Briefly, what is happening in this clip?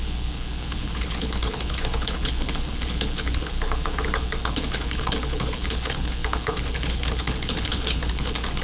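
Typing on a computer keyboard.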